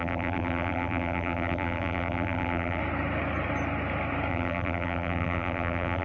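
Farm tractor's diesel engine running steadily while it pulls a seed drill across the field.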